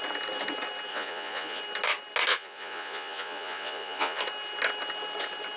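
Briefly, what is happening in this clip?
Wood chisel paring and clearing waste from hand-cut dovetail sockets.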